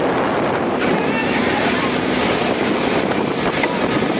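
Steady, loud working noise aboard a purse-seine fishing boat hauling its net and loading fish into the hold, with wind buffeting the microphone.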